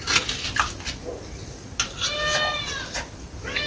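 A few soft scraping clicks of a utensil working at bel (wood apple) fruit, then a faint animal call heard twice: a pitched call of about a second, and a shorter one near the end.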